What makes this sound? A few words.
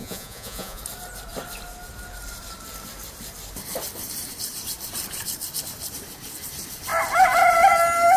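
scrubbing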